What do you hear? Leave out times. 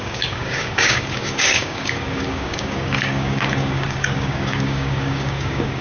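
Cooked lobster shell cracking and snapping as the body is pried apart by hand, mixed with chewing: a string of sharp cracks.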